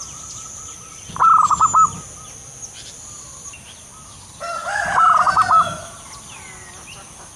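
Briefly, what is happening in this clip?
Zebra dove (local perkutut) cooing.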